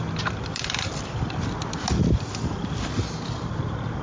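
A BB gun fires once with a sharp crack about two seconds in, followed by a short low thud. About a second earlier there is a quick rattle of clicks.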